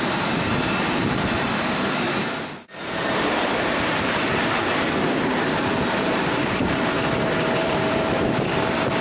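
Steady loud jet noise from a British Airways Boeing 777-200ER with GE90 engines. The sound drops out briefly about three seconds in, then resumes with a faint steady whine.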